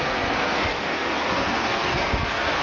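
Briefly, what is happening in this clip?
Muddy floodwater of the swollen Dadès River rushing steadily, a constant even noise.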